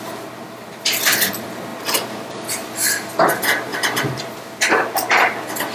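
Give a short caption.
Laptop keys and trackpad being worked: irregular clicks and short rubbing noises.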